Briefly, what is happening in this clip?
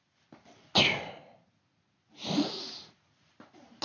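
Forceful breathing during weight-belt swings done kettlebell style.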